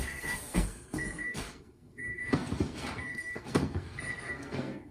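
An electric oven's timer beeping over and over, one short high beep about every 0.7 s, signalling that the baking time is up. Clunks and scrapes of the metal oven rack and baking sheet being slid out of the oven sound between the beeps.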